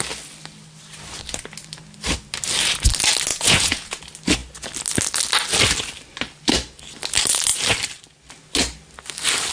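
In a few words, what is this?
slime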